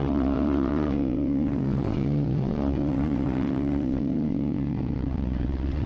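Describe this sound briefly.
Motocross bike engine revving up and falling back again and again as the rider accelerates along the dirt track and backs off for the turns, heard close up from the rider's helmet camera.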